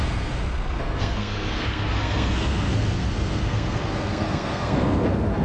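Large turbofan engine in a fan blade-off test, running with a loud, steady roar and a heavy low rumble.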